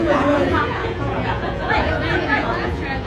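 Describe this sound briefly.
People talking, overlapping chatter with no clear words.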